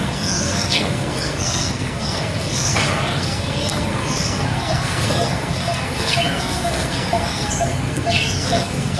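Outdoor ambience with small birds chirping now and then over a low steady hum; from about halfway through, a quick evenly repeated call note joins in.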